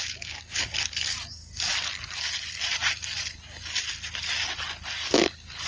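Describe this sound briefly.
Irregular rustling, scraping and crackling close to the microphone.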